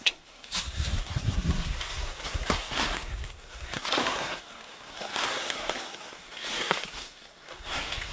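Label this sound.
footsteps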